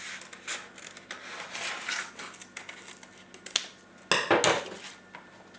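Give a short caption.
Scissors snipping through black paper in short, irregular cuts, mixed with crisp rustling of the sheet as it is turned.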